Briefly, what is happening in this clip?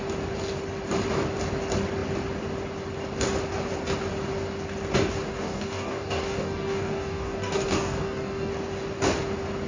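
Cardboard camcorder box being opened by hand: scraping and rustling of the packaging, with about six sharp snaps or knocks spread through it, over a steady hum.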